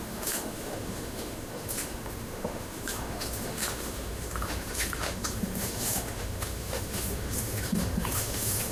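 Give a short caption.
Eating rice by hand from a stainless steel plate: fingers squishing and mashing the rice against the steel, with chewing and lip-smacking mouth sounds. The sound is a steady run of small wet clicks.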